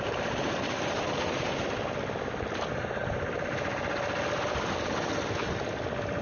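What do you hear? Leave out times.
Small waves washing against shoreline rocks and water churning around a wading man, over a steady mechanical hum.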